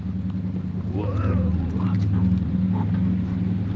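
Ford Raptor's 6.2-litre V8 idling steadily through its stock exhaust with a resonator-delete pipe.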